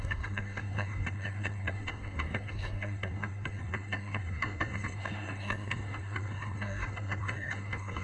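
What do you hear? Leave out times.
Roller coaster train climbing its lift hill: a rapid, even clacking from the lift chain and anti-rollback ratchet over a steady low hum, with a few faint chirping calls.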